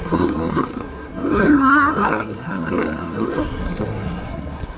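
Male lions fighting, growling and snarling at each other in a rough, uneven series, loudest about a second and a half to two and a half seconds in.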